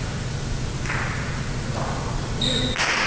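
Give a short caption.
Jai alai ball (pelota) knocking sharply against the court as play resumes, about eight hard strikes that ring in the large hall.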